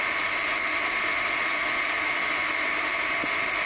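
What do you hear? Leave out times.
Radio-controlled monster truck driving, its motor and gears giving a steady whine that shifts a little in pitch with speed, over a hiss of road noise, picked up by the camera mounted on the truck.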